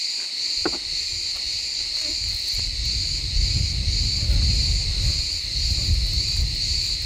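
Insects chirping in a steady, pulsing chorus, about two pulses a second. A single click comes about a second in, and an uneven low rumble joins from about three seconds in.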